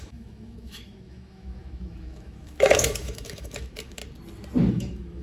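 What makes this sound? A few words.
knife chopping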